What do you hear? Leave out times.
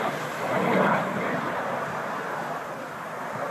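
Jet roar of CT-114 Tutor turbojet aircraft flying past.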